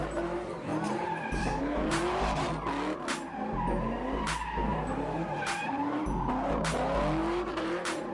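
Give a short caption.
Chevrolet Camaro doing donuts: the engine revs up again and again while the rear tyres squeal and skid on the asphalt. Several sharp cracks stand out here and there.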